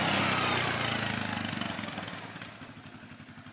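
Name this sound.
ATV engine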